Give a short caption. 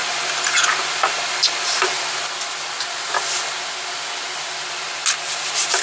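Small metal clinks and rubbing as a spray gun's aluminium paint cup is handled and fitted.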